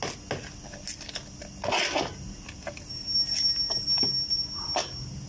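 Metal spoon stirring thick coconut cake batter in a mixing bowl: scattered clicks and taps of the spoon against the bowl, with a louder wet scrape about one and a half seconds in.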